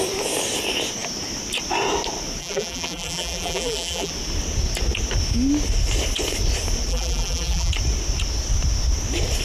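Steady high-pitched drone of insects, with scattered small clicks and knocks over it and a low rumble from about three and a half seconds in.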